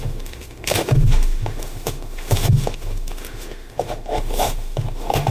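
Plastic wrapping being torn and crumpled off a sealed box of trading cards, with a few sharp rips, the loudest about half a second in.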